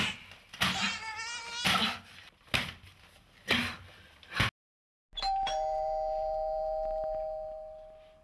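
A woman screaming, a high wavering cry, while landing about six heavy blows in quick succession. After a short silence, a two-tone ding-dong doorbell rings once and fades over about three seconds.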